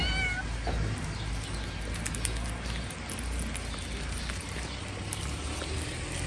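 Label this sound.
cat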